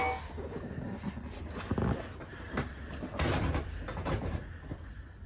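Metal frame of a Vauxhall Vivaro van seat clunking and knocking as it is lifted off its seat base and set down. A loud knock with a brief ring comes about a third of half a second in, smaller knocks follow, and a sharper thump comes about three seconds in.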